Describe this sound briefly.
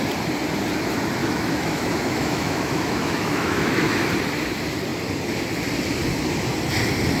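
Small waves breaking and washing up a sandy beach, a steady surf wash that swells and eases gently, with wind rumbling on the microphone.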